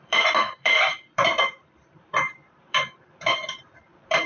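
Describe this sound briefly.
Metal spoon knocking and scraping against a stainless steel pan as sticky dry-fruit burfi mixture is emptied out onto a steel plate: about a dozen sharp clinks in quick succession.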